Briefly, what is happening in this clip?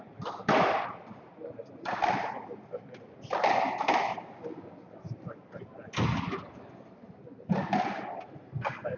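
Squash rally.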